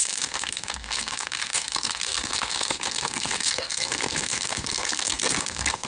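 Foil wrapper of a Kaldheim booster pack crinkling as it is handled and torn open, a dense irregular crackle that stops near the end.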